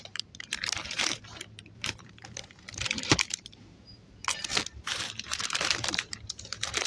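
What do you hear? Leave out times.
Plastic-wrapped packs of plastic clothes pegs being handled: crinkling plastic packaging with scattered clicks and taps, in irregular bursts.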